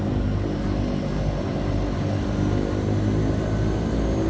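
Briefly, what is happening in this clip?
Propeller aircraft's engines and propellers running while the plane taxis, heard from inside the small cabin as a steady drone with a low propeller hum.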